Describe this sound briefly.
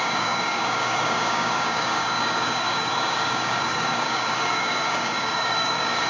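A two-stage plastic recycling machine running steadily: an even mechanical whir with several constant high-pitched whining tones over it.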